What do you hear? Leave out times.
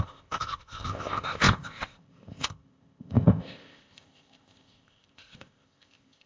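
Irregular knocks, scrapes and clunks of metal parts and tools being handled at a bench vise.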